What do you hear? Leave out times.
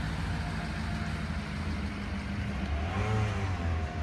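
A motor vehicle's engine running steadily with a deep rumble.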